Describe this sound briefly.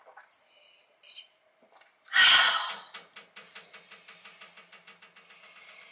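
A woman swallowing gulps of beer.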